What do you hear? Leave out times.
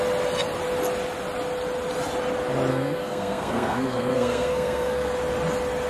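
Steady hum of machinery in a garment-machine workshop.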